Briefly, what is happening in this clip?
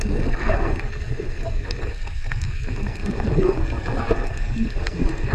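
Underwater water sound heard at a snorkeler's submerged camera: a low rumble and irregular gurgling water movement, with many small scattered clicks.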